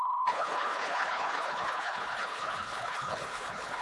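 A short, steady, high-pitched censor bleep at the very start, covering a word, followed by a sustained wash of audience laughter.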